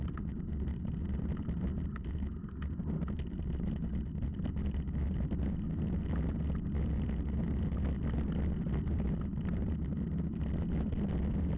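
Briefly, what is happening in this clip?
Riding over a rocky dirt trail heard from a bike-mounted camera: a steady low wind rumble on the microphone, with many short clattering knocks from the rough ground.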